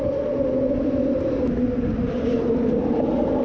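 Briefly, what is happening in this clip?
Steady drone of traffic on the overhead road bridge, a hum holding a couple of fixed pitches, over the rumble of strong wind buffeting the microphone.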